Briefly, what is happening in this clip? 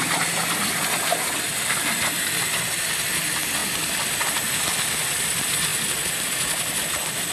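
CNC waterjet cutter's high-pressure jet cutting through a metal sheet: a loud, steady hiss.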